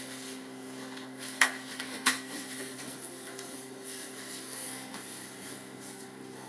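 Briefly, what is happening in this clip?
A child's swim cap being handled and stretched over a person's head and face: rubbing and stretching noises.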